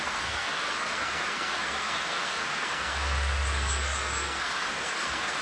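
Steady rushing hiss of forest ambience, with faint high bird chirps and a low rumble lasting about a second near the middle.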